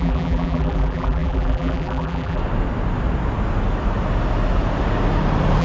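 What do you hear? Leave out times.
A car driving on a busy freeway, heard from inside the cabin: a steady engine hum and tyre and road noise.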